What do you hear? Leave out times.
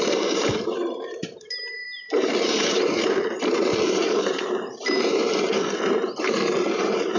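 Hand-milking a water buffalo: streams of milk squirting into a half-full steel bucket, heard as a frothy hiss in repeated spurts with short breaks between them.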